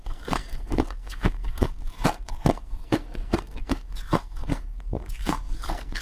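Teeth biting and crunching through a frozen block of crushed ice: a quick run of sharp, crackling crunches, about three or four a second.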